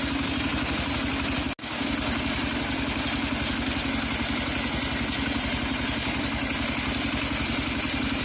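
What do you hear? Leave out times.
Kentavr MB 1010DE-6 heavy walk-behind tractor's 10 hp single-cylinder diesel engine running steadily under way.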